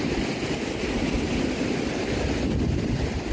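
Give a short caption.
Ocean surf breaking on rocks and washing up a sandy beach, a steady rushing wash that swells and ebbs, with wind buffeting the microphone in gusts.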